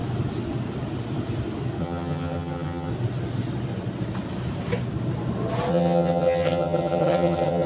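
Steady rumble of a Sydney suburban electric train running, heard from inside the carriage. About five and a half seconds in, a whine of several steady tones comes in and the sound grows louder.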